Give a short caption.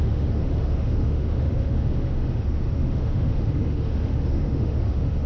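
Semi-truck diesel engine and road noise heard from inside the cab while cruising at a steady speed: a constant low drone that holds without change.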